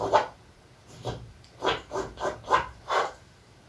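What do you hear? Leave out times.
Charcoal scratching on canvas in quick runs of short strokes.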